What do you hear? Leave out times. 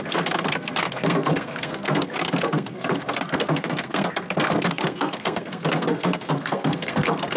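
Hailstones hitting a car's roof and windshield, heard from inside the cabin: a dense, rapid, uneven clatter of hits that sounds like popcorn in a microwave.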